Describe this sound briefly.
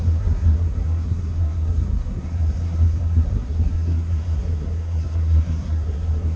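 Malibu ski boat's inboard engine running steadily under way while towing a tube.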